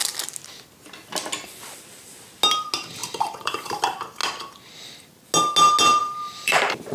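A glass vase of water being clinked and tapped, as if something is stirring flower preservative into it. The glass rings briefly after some strikes. The loudest clinks, with the longest ring, come about five and a half seconds in.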